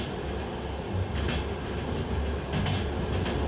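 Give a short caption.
Train running along the track: a steady rumble of wheels on rails.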